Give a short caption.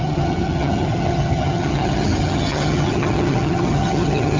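Keihan 600 series two-car tram running close by on the rails: steady running noise with a faint whine and occasional clicks of wheels over rail joints.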